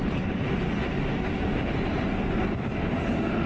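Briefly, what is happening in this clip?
R143 subway car running at speed, heard from inside the car: a steady, continuous rumble of wheels on the rails and the running gear.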